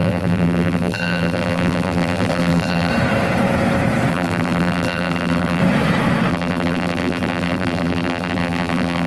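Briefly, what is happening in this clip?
Steam locomotive 52 8141-5, a DR class 52 2-10-0, working past with its train.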